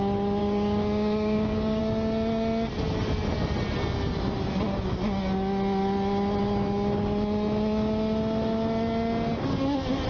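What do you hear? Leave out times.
125cc TM shifter kart's two-stroke engine at full throttle, its pitch climbing in each gear and dropping sharply at each of several upshifts.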